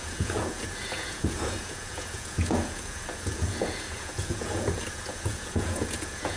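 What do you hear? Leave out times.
Wooden spoon stirring a thick sesame paste in a metal pot, scraping through it and knocking against the pot's sides in an uneven rhythm, with a few sharper knocks.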